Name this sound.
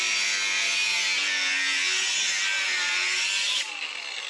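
angle grinder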